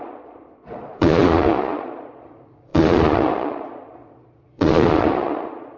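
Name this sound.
pistol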